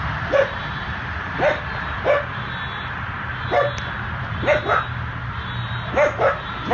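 Dachshund puppy barking in short, high yips, about nine of them at uneven intervals, several in quick pairs, over a steady background hum.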